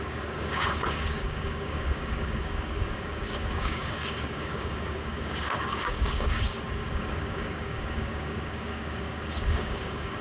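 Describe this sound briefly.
Paper pages of a paperback colouring book being turned by hand.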